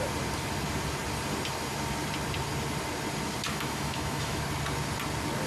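Steady low engine hum of a van idling, with a few sharp light clicks over it, the loudest about three and a half seconds in.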